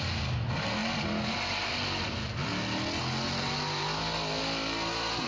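Mud truck's engine revving hard and unsteadily, its pitch climbing and dropping over and over, with the revs falling away near the end.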